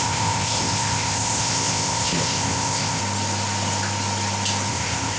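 Steady low hum with a thin high tone over an even hiss, with a couple of faint ticks: the kitchen's background noise while the onion-and-spice mix fries in the pot.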